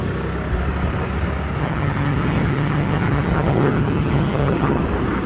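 Wind rumbling on the microphone outdoors: a steady low rumble with no clear events in it.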